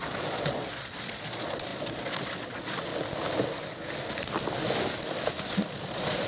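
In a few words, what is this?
dry grass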